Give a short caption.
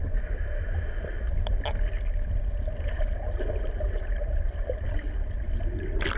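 Underwater sound through a camera's waterproof housing.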